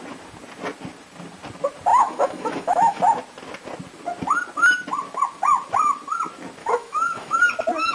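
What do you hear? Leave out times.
A litter of two-week-old German shepherd puppies whimpering and squeaking as they nurse.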